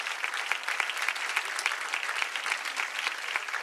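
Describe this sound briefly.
Audience applauding.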